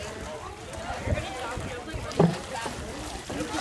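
Outdoor voices of people chatting and calling, with a splash about two and a half seconds in as a jumper hits the water below the wharf.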